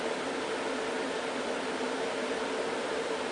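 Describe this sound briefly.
Sun Enterprise 10000 server's cooling fans running, powered up: a loud, steady rush of air with a faint steady hum underneath.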